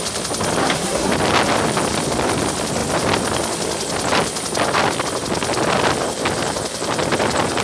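Two-bladed military helicopter of the Bell Huey type running on the helipad with its rotors at speed: a steady engine and rotor noise with a fast, even blade beat.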